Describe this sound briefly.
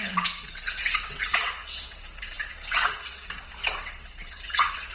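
Shallow bathtub water splashing in a few short, irregular bursts as a wet kitten is washed by hand, water scooped and poured over its back.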